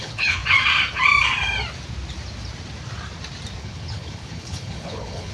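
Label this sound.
rooster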